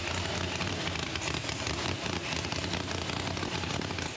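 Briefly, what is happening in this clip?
Chevy Nova drag car's Procharger-supercharged V8 idling loudly.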